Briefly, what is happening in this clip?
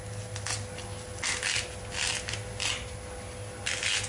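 Orange peel being torn off by hand: faint scattered rips and rustles in short bursts.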